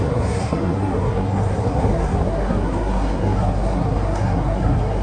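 Interior running noise of an MTR Island Line Q-Train (CRRC Qingdao Sifang TS91) in motion: a steady low rumble with a faint hum.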